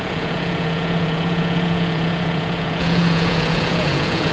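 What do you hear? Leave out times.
Heavy military truck diesel engine idling with a steady low hum.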